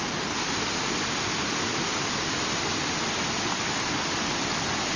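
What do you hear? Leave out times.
Whitewater of a creek pouring over a rock ledge and down a stone chute at the top of a waterfall: a loud, steady rush of water.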